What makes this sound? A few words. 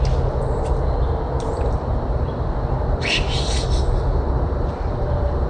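bird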